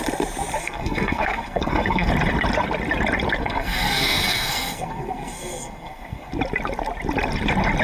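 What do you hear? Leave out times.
Scuba diver breathing through a regulator underwater.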